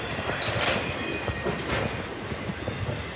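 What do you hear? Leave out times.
Intermodal freight train's container well cars rolling past close by.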